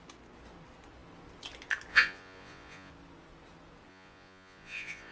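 An egg tapped and cracked against the rim of a glass jug: a couple of light taps and one sharp crack about one and a half seconds in, then a softer click near the end, over quiet room tone.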